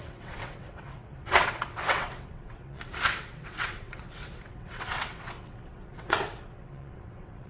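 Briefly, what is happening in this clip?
Handling noise of keyboard parts and a packaging box on a desk.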